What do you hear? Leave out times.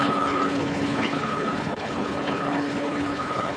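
Doosan DX255LC-5 excavator's six-cylinder diesel running with a steady hydraulic whine while its grapple handles demolition rubble, with bursts of rubble clattering and crashing.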